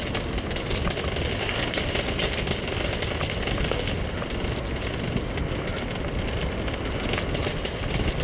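Wind rushing on the microphone and tyres rumbling over a rough dirt path during a fast ride, with scattered clicks and rattles, one sharper about three and a half seconds in.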